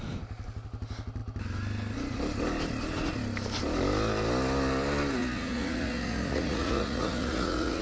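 A 2020 Honda CRF250F dirt bike's single-cylinder four-stroke engine running with a rapid, even beat, then revving up and down as the bike pulls away and picks up speed.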